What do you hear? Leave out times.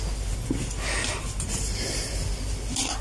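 A fork scraping and clicking against a plate as grated cheese is pushed off it into a bowl.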